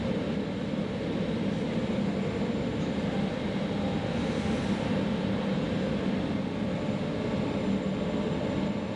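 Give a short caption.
VR Sm4 electric commuter train running at speed, heard from inside the passenger car: a steady running rumble with a constant low hum.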